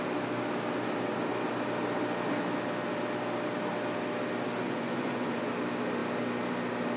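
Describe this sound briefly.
52-inch G&L vertical turret lathe running with its table spinning: a steady mechanical hum with a few faint steady tones.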